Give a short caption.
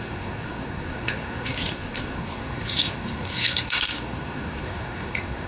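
A cat eating dry treats picked from a wooden ball-track puzzle toy: faint, scattered crunches and clicks.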